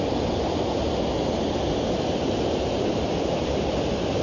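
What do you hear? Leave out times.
Steady rush of water pouring over a low dam spillway into a creek, a constant deep noise with no change.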